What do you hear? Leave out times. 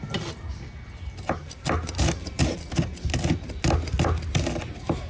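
Water splashing as hands wash something in a bowl.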